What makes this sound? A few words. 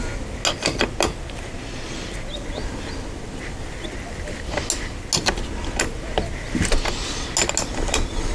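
hand tools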